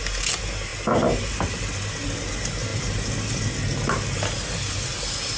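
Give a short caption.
Hand food-prep sounds.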